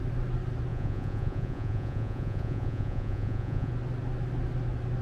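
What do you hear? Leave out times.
A steady low hum of background machinery, with no distinct knocks or clicks standing out.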